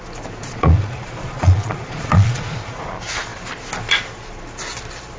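Handling noise close to a microphone: about five soft knocks and bumps a second or two apart, with some faint rubbing, as a book is picked up and handled before a reading.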